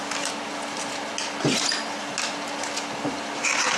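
Trading cards and a card packet being handled on a tabletop: scattered light taps, clicks and crinkly rustles, busiest just before the end.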